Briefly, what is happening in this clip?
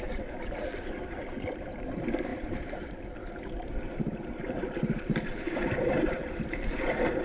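Water splashing and sloshing around a large board floating at sea, in uneven swells, as the board is paddled.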